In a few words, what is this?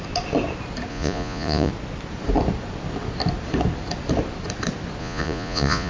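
spoon stirring glass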